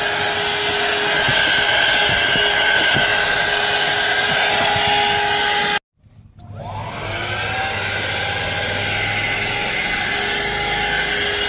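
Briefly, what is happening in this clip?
Bergmann Stunner 150 W handheld car vacuum cleaner running, a steady motor whine with suction hiss as its narrow nozzle is drawn over the door sill and seat.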